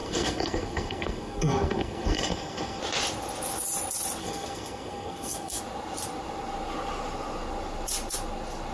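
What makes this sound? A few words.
gold chain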